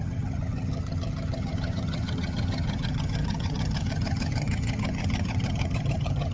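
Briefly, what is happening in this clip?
A car engine running loud and close, with a rapid, even beat of exhaust pulses.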